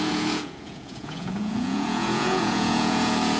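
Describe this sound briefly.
A 2002 Lincoln Town Car's 4.6-litre V8 running through an off-road H-pipe exhaust with no catalytic converters.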